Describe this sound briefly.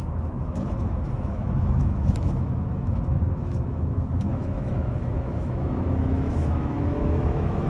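Engine and road rumble inside the cabin of a high-mileage six-speed manual Acura under way.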